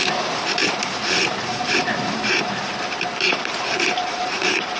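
An N690 stainless steel fixed-blade knife (Tanev Family Knives T8) shaving curls off an old, dry birch stick to make a feather stick: faint, short scraping strokes, roughly one every half second to second.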